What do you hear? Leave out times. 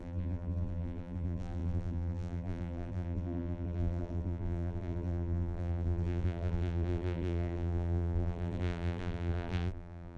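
Straddle-beam monorail train running along its elevated concrete guideway: a low rumble, with a motor whine that rises slowly in pitch as it gathers speed.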